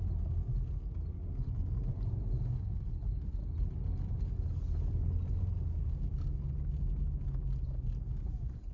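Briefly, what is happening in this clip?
Mercedes 200TE S124's four-cylinder petrol engine heard from inside the cabin, its pitch rising and falling as the car is driven and slid on snow, over a steady rumble of tyres and road.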